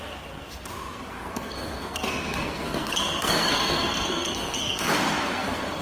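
Badminton play: sports shoes squeaking in short high chirps on the court floor, with several sharp racket-and-shuttlecock hits and footfalls, busiest in the second half.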